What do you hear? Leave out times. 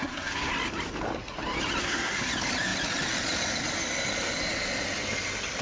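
Electric motor and gears of a radio-controlled Hummer H2 model truck whining, rising and falling in pitch as it speeds up and slows, with a few sharp knocks.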